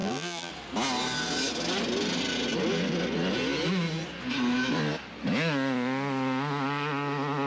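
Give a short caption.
A 1998 Yamaha YZ250's single-cylinder two-stroke engine under hard throttle on a motocross track, its pitch climbing and dropping again and again with throttle and gear changes.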